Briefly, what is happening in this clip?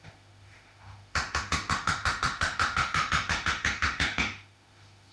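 Wire whisk beating cake batter in a plastic bowl.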